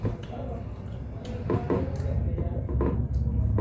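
Eating by hand at close range: sharp wet mouth clicks and smacks while chewing, with fingers mixing rice and curry on a steel plate. A low rumble underneath grows louder about halfway through.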